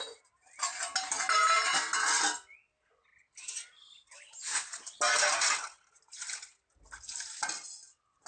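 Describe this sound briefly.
Stainless steel bowls, plates and ladles clinking, clattering and scraping as they are hand-washed and set down on a concrete slab.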